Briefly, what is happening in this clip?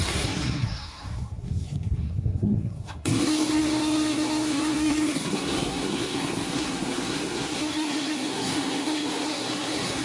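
Pressure washer running steadily as its wand sprays.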